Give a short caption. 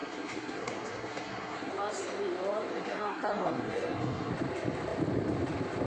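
Steady room noise with faint voices talking in the background.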